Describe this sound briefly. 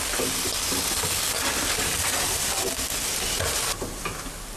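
Skewered meat sizzling and crackling over hot charcoal.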